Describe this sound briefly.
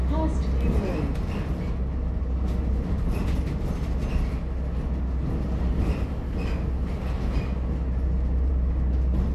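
Inside an ADL Enviro400H MMC hybrid bus on the move.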